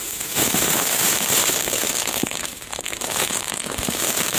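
Rustling, crinkling noise with many scattered small clicks, starting up about half a second in and dropping briefly around three seconds.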